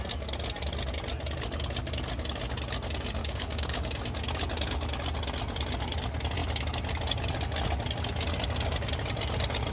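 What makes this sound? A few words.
boat engine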